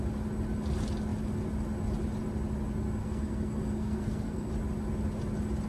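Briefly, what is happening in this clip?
1998 Peterbilt 379's diesel engine running steadily while the truck drives down the highway, heard inside the cab as an even low drone with road noise.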